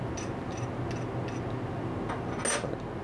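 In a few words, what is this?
sanding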